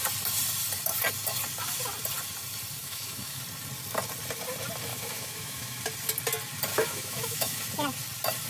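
Stir-frying in a steel wok: a steel spatula scrapes and clinks against the pan over a steady sizzle as fried chicken pieces are tossed with the vegetables.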